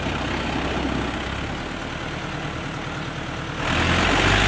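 New Holland 640S tractor's diesel engine running steadily, then growing louder about four seconds in, with a harsher, higher rush of noise added.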